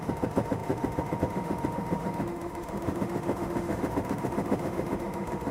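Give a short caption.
Domestic sewing machine stitching ruler-work quilting along an acrylic template.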